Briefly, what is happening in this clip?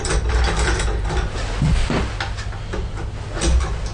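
Socket ratchet clicking in short runs as bolts are run down on the engine, with a few sharper knocks of metal tools.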